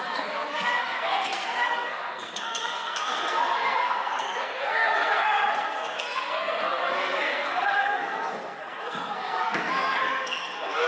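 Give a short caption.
Floorball game sound echoing in a sports hall.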